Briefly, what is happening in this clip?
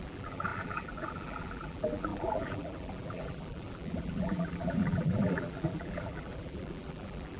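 Rushing water of a waterfall and its churning pool, heard right at the water surface.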